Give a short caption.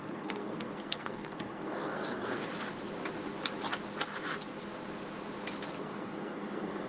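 Small metal parts of a nut-and-bolt construction toy clicking and tapping as a screwdriver and fingers work a bolt through the perforated metal plates: scattered light clicks, a few sharper ones.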